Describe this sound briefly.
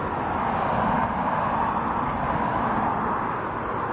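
Jet airliner engines running at taxi power, a steady rushing whine that swells and fades.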